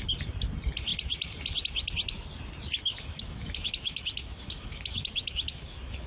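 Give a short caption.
European goldfinch singing its rapid 'tbtbit' phrase: short bursts of fast, evenly repeated notes, one after another with brief gaps.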